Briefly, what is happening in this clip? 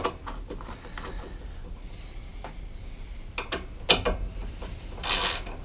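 Hand-work rubbing and scraping on a grass-caked mower fairing piece: a few light clicks of handling.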